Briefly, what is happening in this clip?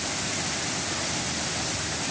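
Waterfall cascades pouring into a rocky pool, a steady unbroken rush of water.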